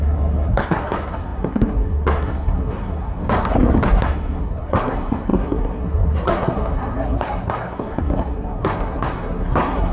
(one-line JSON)
{"title": "East Garfield Park, Chicago, IL, USA - fireworks green line - conservatory", "date": "2015-07-14 20:03:00", "description": "Recording of fireworks at the train stop. Recorded on sony pcm m10. Going home from gallery opening.", "latitude": "41.89", "longitude": "-87.72", "altitude": "185", "timezone": "America/Chicago"}